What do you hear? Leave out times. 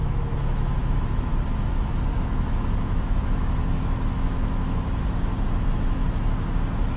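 A truck engine running with a steady drone.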